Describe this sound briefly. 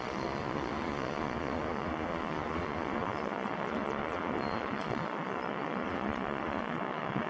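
Airbus A380 jet engines running as the airliner rolls along the runway.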